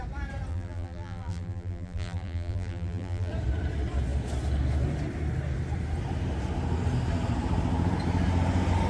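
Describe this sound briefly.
Busy market and street ambience.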